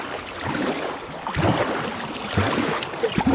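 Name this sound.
kayak paddling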